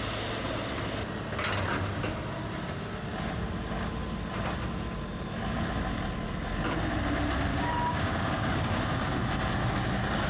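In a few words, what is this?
dump truck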